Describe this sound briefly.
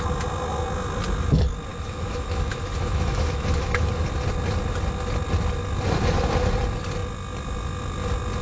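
Wind rumbling on the microphone in tornado-storm conditions, with scattered sharp ticks and a faint steady hum underneath.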